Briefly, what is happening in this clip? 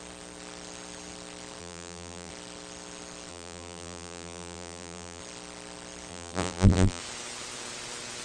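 Steady hiss and electrical hum from a blank stretch of recording after the programme has ended.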